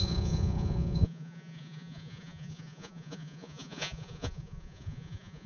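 A loud, steady motor drone with a low hum cuts off abruptly about half a second in. Then there is quiet outdoor air with a handful of sharp taps and scuffs from the thrower's feet on a concrete tee pad as he runs up and throws a disc golf drive, the loudest click about three and a half seconds in.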